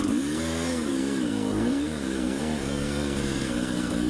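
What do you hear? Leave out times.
Two-stroke single-cylinder engine of a 2018 KTM 300 TPI dirt bike, running steadily.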